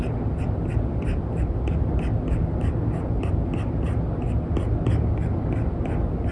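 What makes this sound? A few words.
stylus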